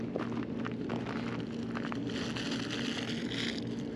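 Paper pastry bag crinkling in hand, with scattered clicks over a steady low hum. A smooth hiss lasting about a second and a half starts abruptly after the midpoint and cuts off near the end.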